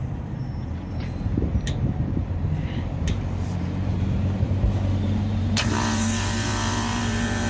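Packaged rooftop HVAC unit running with a steady low hum, with a few faint clicks. About five and a half seconds in, the dehumidification three-way reheat valve clicks over, and a steady hiss follows.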